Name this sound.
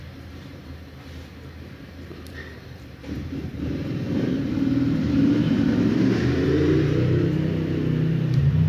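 engine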